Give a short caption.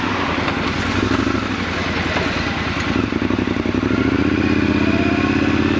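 Triumph Scrambler 1200 XC's 1200 cc parallel-twin engine, close up from the rider's seat, accelerating and easing off again and again: its pitch climbs through each gear and drops back at every shift.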